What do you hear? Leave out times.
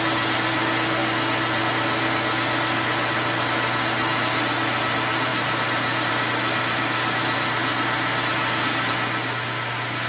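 ANMEC BL330E metal lathe running during turning cuts.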